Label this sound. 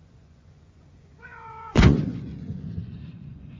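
artillery gun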